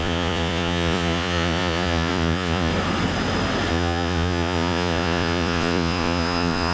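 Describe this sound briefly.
Trams running over a junction of curved track.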